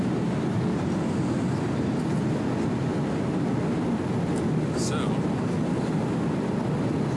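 Steady roar of an airliner cabin in flight, the engine and airflow noise heard from a passenger seat.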